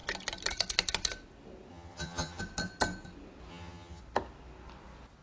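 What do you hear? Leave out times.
Small wire whisk stirring a yogurt and vanilla paste mixture in a glass measuring cup: quick runs of light ticking as the wires strike the glass. A sharp tap on the cup comes before the whisking starts, and a few more clinks follow.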